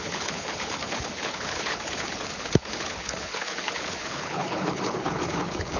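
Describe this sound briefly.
Heavy monsoon rain pattering on a car's windshield and roof, heard from inside the car.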